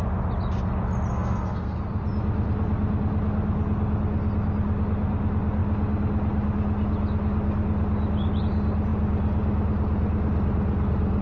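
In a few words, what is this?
boat engine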